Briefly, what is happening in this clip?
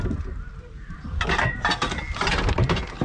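Cooking pots and utensils being handled, with a run of sharp clinks and knocks.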